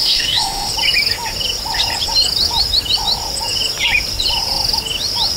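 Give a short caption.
Bush ambience of insects chirping in steady, fast-pulsing trills.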